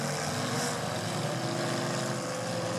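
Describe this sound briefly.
Several demolition derby cars' engines revving together, their pitch rising and falling again and again as the cars accelerate and reverse.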